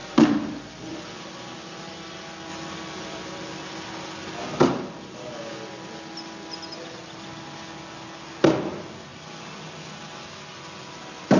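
Cornhole bags landing on a wooden cornhole board: four thuds a few seconds apart, each ringing briefly through the board, over a faint steady hum.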